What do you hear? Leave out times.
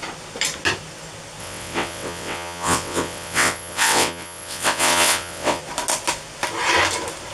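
Rustling and crinkling of breather batting and perforated plastic release film being pulled by hand off a cured composite tube, in irregular bursts with a few sharp knocks of the tube being handled.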